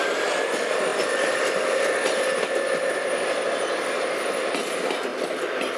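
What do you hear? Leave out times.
Steady, loud rumbling noise of a vehicle in motion.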